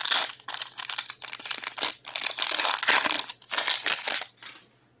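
Foil wrapper of an Upper Deck Allure hockey card pack being torn open and crinkled by hand: a run of crackly crinkles and rips that stops shortly before the end.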